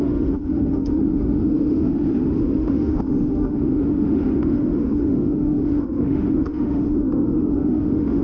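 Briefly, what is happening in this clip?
Steady wind and road rumble on the microphone of a camera riding on a moving bicycle, loud and unbroken, with a few faint brief ticks.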